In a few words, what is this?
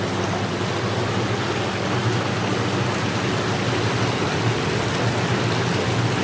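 spa bath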